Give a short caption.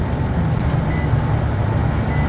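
Steady low hum of a running rooftop refrigeration condensing unit.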